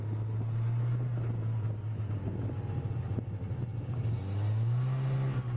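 Snowmobile engine running steadily while riding along a snowy trail. The engine revs up briefly about four and a half seconds in, then settles back.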